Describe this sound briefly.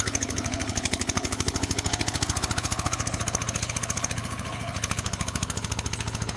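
Single-cylinder diesel engine of a Kubota two-wheel walking tractor running under load, pulling a disc plough through dry soil, with a fast, even chug.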